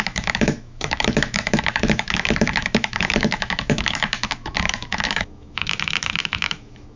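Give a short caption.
Fast typing on mechanical keyboards fitted with factory-lubed YUNZII Milk linear switches, with short pauses.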